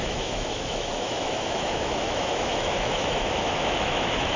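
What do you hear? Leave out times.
Steady rushing noise of wind in the pine trees and across the microphone, swelling and easing a little.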